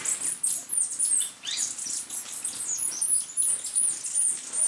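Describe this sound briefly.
Hummingbirds squabbling at a feeder: a near-continuous twitter of very high, squeaky chip notes.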